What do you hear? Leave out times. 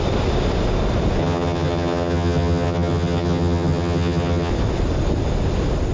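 Wind buffeting the microphone of a roof-mounted GoPro Hero10 on a moving car, with tyre and road noise underneath.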